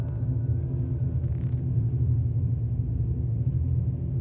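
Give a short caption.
Turboprop engines of a high-wing regional airliner running, heard inside the cabin as a steady low drone with several steady hum tones.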